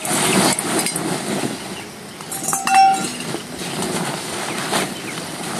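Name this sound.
tarp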